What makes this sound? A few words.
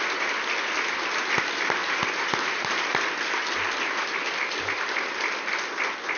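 applause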